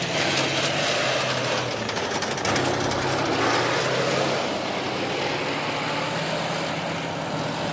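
Tank on the move: a steady low engine hum mixed with the clatter and rumble of its tracks on the road surface.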